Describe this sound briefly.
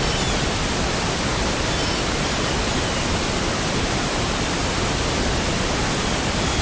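Steady, loud rushing noise that does not change.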